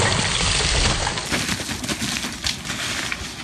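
Mountain bike tyres crunching and crackling over dry bark and leaf litter on a dirt trail as the bike passes close by, loudest at the start and fading away.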